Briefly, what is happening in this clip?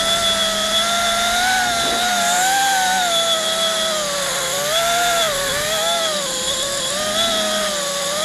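Small FPV quadcopter's electric motors and propellers whining loudly, the pitch wavering up and down with the throttle.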